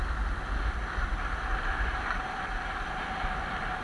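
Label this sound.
skis on snow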